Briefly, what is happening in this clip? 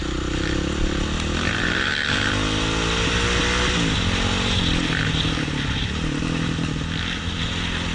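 Off-road trail motorcycle engine running under changing throttle, its pitch rising and falling. Several loud clattering knocks come through over rough ground.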